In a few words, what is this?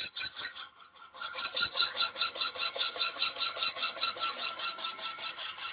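lathe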